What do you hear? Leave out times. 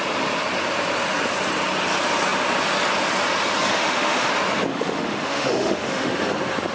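Long-reach excavator's diesel engine and hydraulics running steadily, with a steady whine over the engine noise.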